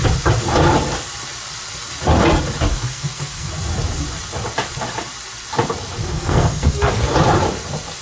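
Dry-aged ribeye steak searing in a cast iron skillet: a steady sizzle broken by scattered crackles and pops of spitting fat.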